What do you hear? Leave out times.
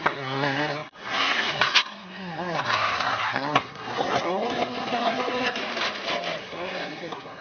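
Rally cars being driven hard on a tarmac stage, the engines revving up and dropping back again and again through gear changes and braking. Several separate passes follow one another, each breaking off abruptly.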